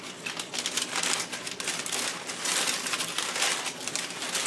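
Crumpled brown kraft packing paper rustling and crackling as hands dig it out of an open cardboard box, a dense continuous crinkle with louder handfuls about three seconds in and near the end.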